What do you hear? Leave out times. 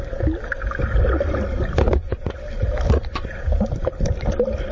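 Underwater sound picked up by a submerged action camera: muffled water movement and bubbling from a snorkeler diving, over a steady hum and low rumble.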